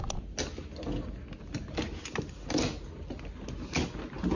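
Scattered light clicks and knocks from hard-shell luggage and small items being handled, with two sharper knocks, one just past the middle and one about a second later.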